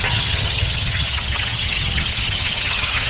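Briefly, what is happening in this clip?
Red rock cod fillets sizzling in oil in a cast-iron skillet over a wood fire, a steady frying hiss throughout, with four sharp clinks of metal tongs against the pan as the fillets are flipped.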